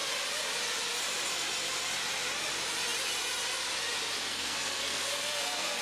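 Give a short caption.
Several small nitro engines of 1/8-scale RC racing truggies buzzing and revving up and down as they race around an indoor dirt track, heard through an echoing hall full of crowd voices.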